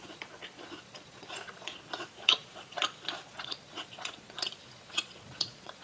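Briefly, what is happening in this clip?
Close-miked biting and chewing of a corn dog.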